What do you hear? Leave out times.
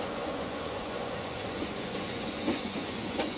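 Passenger coaches of a train rolling past close by: a steady rumble of steel wheels on the rails, with a few sharp clacks as the wheels cross rail joints.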